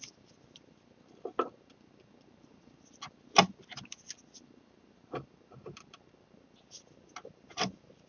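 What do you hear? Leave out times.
A small pointed metal tool scraping and tapping on a glazed ceramic bowl along its glued cracks, in faint, irregular little scratches and clicks.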